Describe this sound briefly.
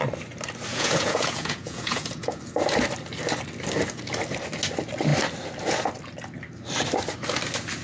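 A dog eating from its bowl on a newspaper: irregular licking and chewing noises mixed with the newspaper crinkling under its muzzle and paws.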